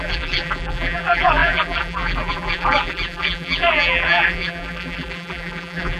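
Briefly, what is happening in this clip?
A flock of birds calling, many short calls overlapping in bunches.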